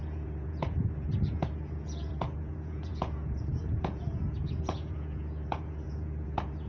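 A brick striking the top of a wooden stake to drive it into hard dirt ground: a steady beat of about ten sharp knocks, a little more than one a second.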